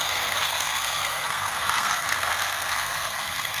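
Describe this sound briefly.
Battery-powered plastic toy train running on plastic track.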